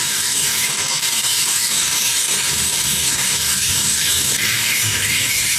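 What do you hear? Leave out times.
Stick arc welding on a steel truck front axle beam: a steady crackling hiss.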